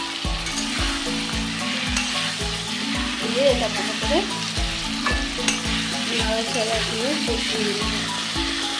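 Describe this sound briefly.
A spice paste of cumin, green chilli and ginger sizzling in hot oil in an aluminium karai with potatoes and ridge gourd, while a flat metal spatula stirs and scrapes the pan. The masala is being fried down. The sizzle is steady, with a few sharper scrapes of the spatula on the pan.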